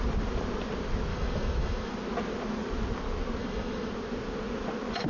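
Honeybees buzzing steadily around an opened hive, with a couple of light knocks near the end.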